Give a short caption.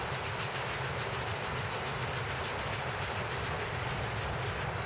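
Passenger train coaches rolling past close by, their steel wheels running on the rails in a steady, loud rumble and rush of noise.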